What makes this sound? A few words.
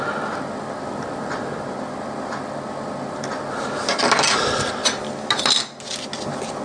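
tweezers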